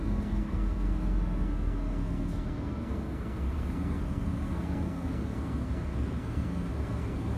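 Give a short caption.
Scania OmniCity bus's diesel engine and drivetrain heard from inside the passenger saloon while driving, the engine note rising and falling with speed.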